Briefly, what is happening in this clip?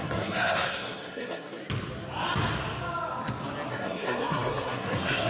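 Basketball bouncing at irregular intervals on a gym floor during a pickup game, heard over players' voices in a large gymnasium.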